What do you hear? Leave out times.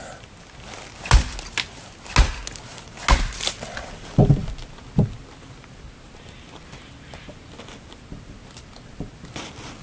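A hand tool striking wood.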